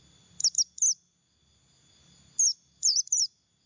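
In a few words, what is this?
white-eye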